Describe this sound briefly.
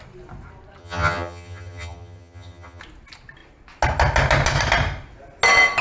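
Cooking pot and utensils clattering: scattered light clinks and knocks.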